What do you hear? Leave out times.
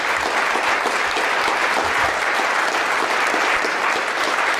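A large audience clapping together in sustained, steady applause.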